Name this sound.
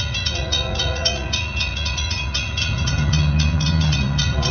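train horn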